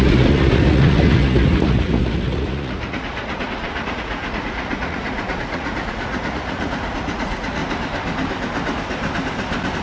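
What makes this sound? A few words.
train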